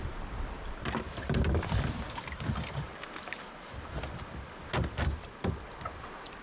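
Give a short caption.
Kayak being paddled on a river: paddle strokes in the water, with sharp knocks now and then at irregular intervals.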